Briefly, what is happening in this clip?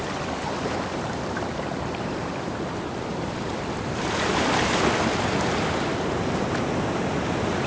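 Small waves washing onto a sandy shore.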